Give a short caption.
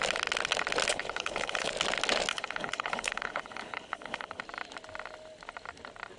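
Cyclocross bike ridden over a grass course, heard from a camera mounted on its seat.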